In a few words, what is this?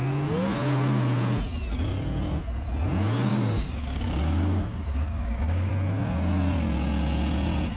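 truck engine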